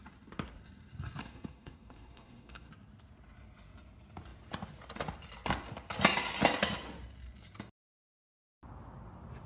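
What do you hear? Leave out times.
Knocks and clatters of a kick scooter's deck and wheels striking pavement during tricks and a fall.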